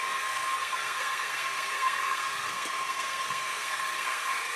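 Milling machine running steadily with a thin high whine as a carbide bit bores into the hardened steel of a knife blade.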